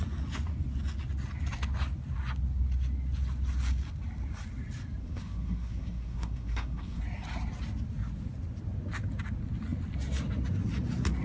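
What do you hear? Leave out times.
Fingers rubbing and scratching dirt off a freshly dug Lincoln cent.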